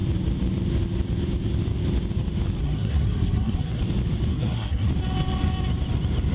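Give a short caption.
Many Harley-Davidson V-twin motorcycle engines running together at low parade speed, a loud, continuous din.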